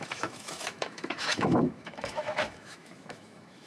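A sticky Cricut cutting mat being peeled back off a paper envelope: paper rustling and the crackle of the adhesive letting go, with a louder rustle a little under two seconds in, then quieter handling.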